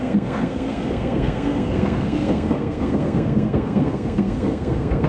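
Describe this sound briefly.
Seibu 9000 series train's Hitachi IGBT-VVVF inverter and traction motors pulling away, heard from inside the car: a whine of several tones rising in pitch as the train accelerates. Wheel and rail noise grows steadily louder.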